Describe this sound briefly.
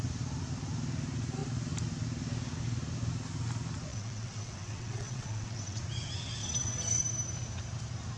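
A steady low engine rumble, like distant motor traffic, running throughout.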